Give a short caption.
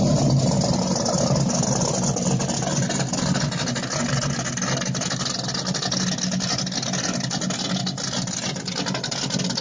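1969 Chevrolet Camaro Z28 race car's V8 idling steadily through its exhaust.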